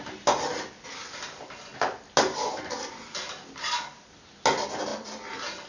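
A metal spoon scraping and clinking against a metal cooking pot as a thick meat curry is stirred and fried, in several separate strokes, the last about four and a half seconds in.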